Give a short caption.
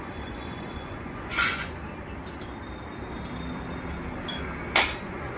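Scattered sharp metallic clinks and taps from tools and engine parts being handled during scooter engine assembly, about half a dozen in all.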